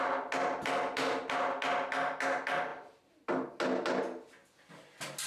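Hammer tapping a 3x2 timber ceiling stud sideways to line it up with a pencil mark. About a dozen quick taps, roughly four a second, then a pause and a few more taps.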